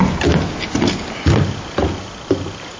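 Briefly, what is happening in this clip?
Ice-tool picks and crampon points clicking, knocking and scraping on a dry-tooling wall's holds and panels.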